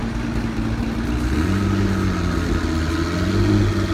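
Ferrari V12 supercar engine idling, its pitch stepping up a little about one and a half seconds in and holding at the higher idle.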